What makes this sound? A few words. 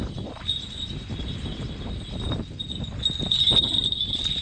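hawk bell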